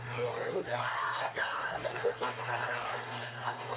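A crowd of people talking at once, many overlapping voices with no single speaker standing out, over a steady low hum.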